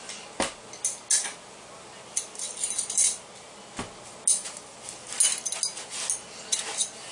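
Metal throwing knives clinking against one another in a string of sharp metallic clicks as they are pulled one by one out of a wooden 2x4 target and gathered in the hand, with a couple of heavier knocks among them.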